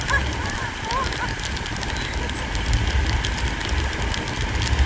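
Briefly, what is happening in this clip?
Airflow buffeting the camera microphone in flight, a steady low rumble.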